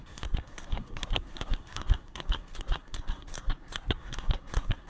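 A skipping rope slapping the tiled paving and a sneaker landing on each single-foot hop, in a steady rhythm of about two sharp clicks a second.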